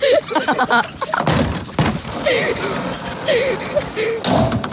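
A canoe riding on a wheeled garden cart rumbles over asphalt, with a heavy thud about one and a half seconds in and a louder thud near the end as it runs into the roadside guardrail and tips up.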